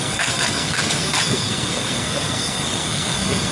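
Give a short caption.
Steady high chirring of a night insect chorus, crickets among them.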